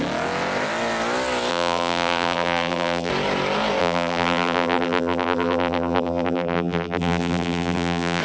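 Drag-racing cars launching at full throttle, the engine note climbing, then running hard away down the street and fading about seven seconds in. Near the end another car's engine revs up with a rising pitch.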